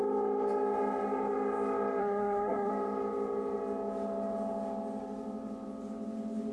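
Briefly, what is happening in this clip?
Large suspended bronze gongs being played, ringing in a sustained, shimmering wash of many overlapping tones.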